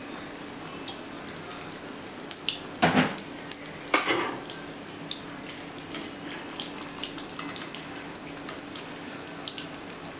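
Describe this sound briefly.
Hot oil in a steel kadai sizzling and crackling as a semolina-coated dal-rice ball deep fries.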